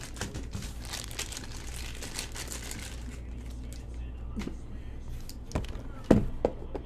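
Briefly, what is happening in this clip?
Plastic shrink-wrap crinkling and tearing as it is pulled off a sealed trading-card box, with irregular knocks and rustles of the cardboard box being handled.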